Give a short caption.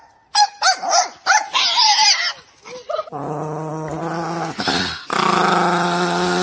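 A small chihuahua-type dog growling with teeth bared, in four long drawn-out bouts with short breaks between them.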